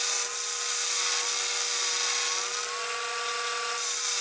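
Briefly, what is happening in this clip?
Belt grinder running steadily while a forged steel knife blank is ground against the belt in repeated passes. A gritty grinding hiss comes and goes with each pass, and the motor's whine dips in pitch briefly each time the steel bears on the belt.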